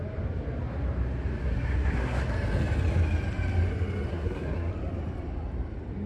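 A road vehicle passing on the street, its noise swelling to its loudest about two and a half seconds in and then fading, over a steady low rumble.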